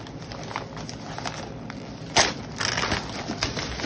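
Newspaper packing crinkling and rustling as a newspaper-wrapped bundle is lifted out of a packed box, with one loud sharp crackle about halfway through.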